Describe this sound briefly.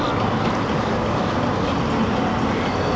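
Steady rumble of a motor yacht's engines and the rush of its wake as it runs past, with wind on the microphone and distant voices.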